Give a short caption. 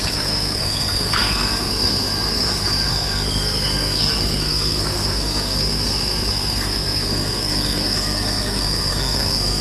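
Steady high-pitched insect chorus, a continuous even trilling, over a low constant hum.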